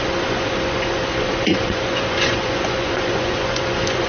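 Plastic building bricks clicking as pieces are picked from a loose pile and pressed together: a few small sharp clicks, the clearest just under two seconds in, over a faint steady hum.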